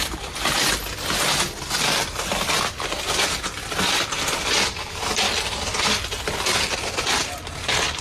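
Footsteps on loose pebble gravel at a steady walking pace, about three steps every two seconds.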